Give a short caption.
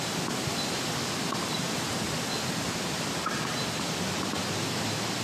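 Steady faint outdoor hiss with a few faint knocks of tennis balls bouncing and being hit.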